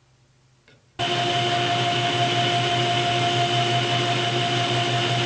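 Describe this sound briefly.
Metal lathe running at a steady speed with a ductile iron workpiece spinning in the chuck: a steady hum with a high whine from the motor and gears.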